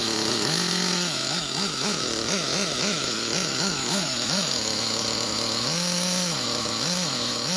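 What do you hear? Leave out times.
Alpha .28 two-stroke nitro engine of a VRX-2 1/8-scale RC buggy idling.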